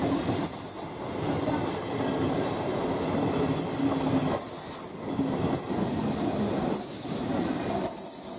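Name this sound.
train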